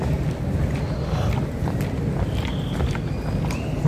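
Outdoor street ambience picked up while walking: a steady low rumble with scattered faint clicks and a few brief thin high tones.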